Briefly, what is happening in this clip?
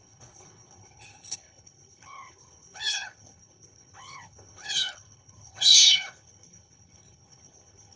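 Young kittens meowing again and again in short, high, rising-and-falling calls, some of them loud, over a steady high-pitched whine.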